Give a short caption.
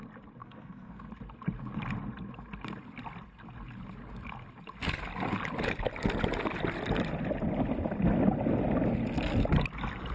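Water splashing and churning around a whitewater playboat kayak, with paddle blades striking the water.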